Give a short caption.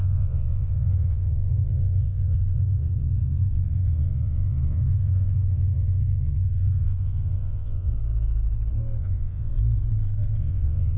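Steady low rumble of a car on the move, heard from inside the cabin: road and engine noise picked up by a camera behind the windshield.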